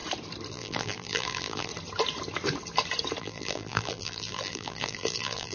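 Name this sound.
pouring water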